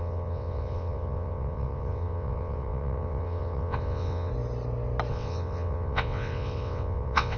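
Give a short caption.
Steel deba knife blade being stroked across a wet 6000-grit finishing water stone in the final sharpening stage, with a soft rubbing scrape.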